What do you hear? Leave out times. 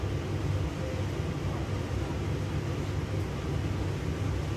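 Steady low whir of a kitchen range hood fan running over the stove.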